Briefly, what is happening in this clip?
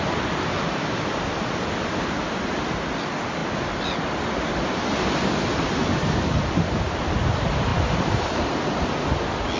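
Surf breaking and washing up a sandy beach: a steady rush of waves.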